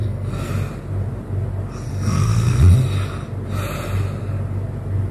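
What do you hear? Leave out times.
A sleeping man snoring.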